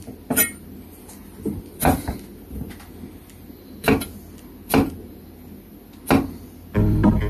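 Chef's knife chopping bell peppers on a wooden chopping board: about five separate sharp knocks of the blade meeting the board, a second or so apart.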